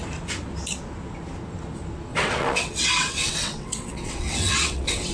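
Metal fork tines pressing and scraping along the edges of a folded slice of bread on a ceramic plate, crimping a tuna pie shut. A few light clicks, then a run of scratchy strokes from about two seconds in.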